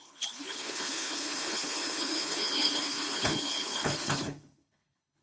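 Bosch cordless drill driving a screw into a wooden board: the motor spins up with a rising whine, runs steadily under load for about four seconds with two sharp knocks near the end, then stops.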